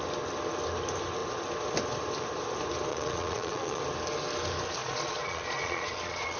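Bacon strips sizzling and crackling in hot coconut oil in a frying pan, a steady fizz with a single sharp click about two seconds in.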